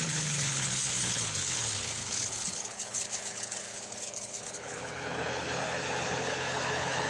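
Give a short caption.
Powered parachute engines and propellers droning steadily overhead.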